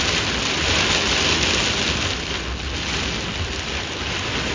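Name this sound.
rain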